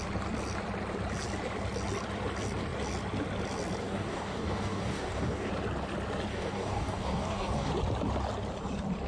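Steady rush of water along the hull of a kayak under way, with a low steady hum underneath.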